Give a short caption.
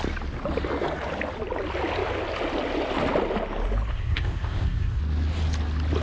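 Kayak paddle strokes dipping and splashing, with water lapping and dripping against the kayak's hull and scattered small splashes and knocks.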